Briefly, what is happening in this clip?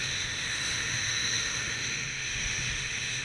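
Wind rushing over a skier's camera microphone while skis slide and scrape on hard-packed snow during a downhill run, growing louder as speed builds.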